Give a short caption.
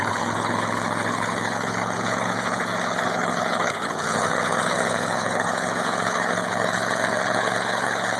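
Four-track snowcat's engine running steadily under load as the machine ploughs through deep snow, its note rising and falling a little.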